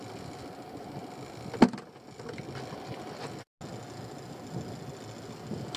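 Steady hum around a small open fishing boat at sea, with one sharp knock just under two seconds in; the sound cuts out completely for a moment past halfway.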